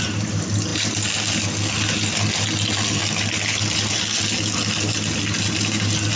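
A steady low hum under a rushing hiss that swells and fades several times.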